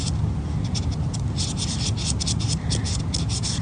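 Crayola felt-tip marker drawn over a plastic doll's face, a quick run of many short rubbing strokes as a beard is scribbled on.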